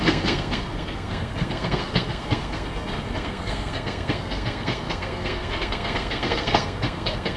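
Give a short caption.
A train passing along the tracks.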